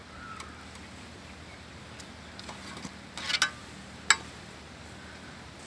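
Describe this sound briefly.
A few sharp metallic clinks from a steel bowl and a wire strainer being handled, over a steady background hiss.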